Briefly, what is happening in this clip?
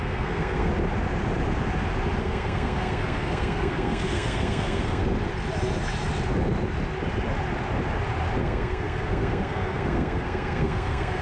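Wind buffeting the microphone of a bike-mounted camera as a road bicycle rides in a bunched race pack.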